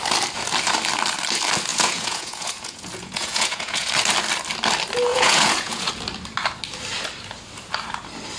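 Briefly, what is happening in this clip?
Thin clear plastic wrapping crinkling and tearing as it is pulled off a plastic toy bus by hand. The crackles and rustles come in irregular bursts.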